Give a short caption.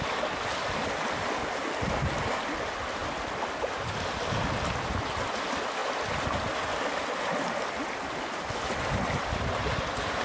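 Small lake waves lapping and splashing against rocks at a stony shoreline, with wind gusting on the microphone as an uneven low rumble.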